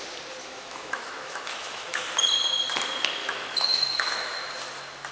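Table tennis rally: the celluloid ball clicks sharply off the rubber bats and the table, about two clicks a second. Mixed in are a few brief high-pitched pings or squeals, each lasting under a second.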